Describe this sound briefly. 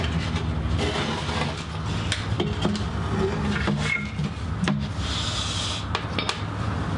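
Wooden shield board and its carved wooden handle being handled and shifted, with rubbing and scraping of wood and scattered light knocks.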